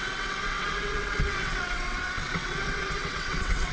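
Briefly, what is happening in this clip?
Go-kart heard from on board during a lap, its motor note rising and falling with speed through the turns, over a low rumble with small knocks from the ride.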